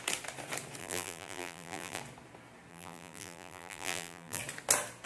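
Plastic snack bag crinkling as it is cut open across the top with scissors and handled. There is a run of small crackles, and one loud crackle near the end.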